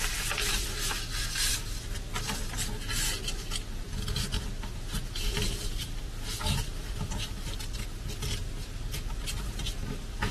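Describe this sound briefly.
A sheet of paper being folded and creased by hand: faint, irregular rustling and crinkling as fingers press the folds flat, with a couple of sharper crackles.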